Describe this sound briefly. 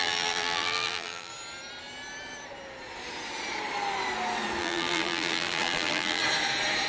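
Energica Ego 45 electric sportbike riding past through a bend: the electric motor's whine glides up and down in pitch with speed.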